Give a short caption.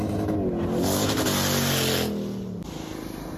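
Off-road rally 4x4s driven hard through sand: an engine runs at high revs and its note drops as the vehicle goes by, with a rush of noise as it passes.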